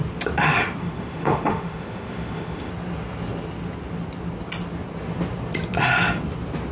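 Close-up mouth and breath sounds from a person pausing between bites: a few small clicks and two short breathy hisses, one about half a second in and one near five and a half seconds in.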